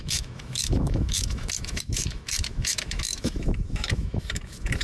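Irregular metallic clicks and clinks as a steel three-arm pulley puller and its bolts are handled and fitted to an engine's crankshaft pulley.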